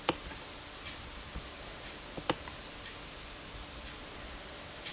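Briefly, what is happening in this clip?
Computer mouse button clicking.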